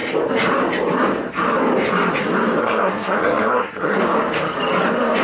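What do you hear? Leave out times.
Jagdterrier puppies making play noises while they wrestle and tug at a cloth together.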